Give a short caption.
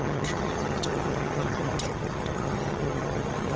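A washing-machine wash motor running with a steady hum, with scattered light clicks and a few brief dips in level as it is handled. The owner suspects the motor is unbalanced.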